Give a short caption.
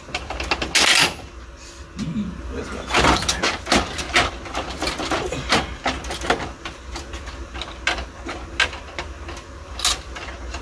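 Plastic clicks, knocks and rattles of an office printer's parts being worked by hand at a stuck cartridge piece that will not come out.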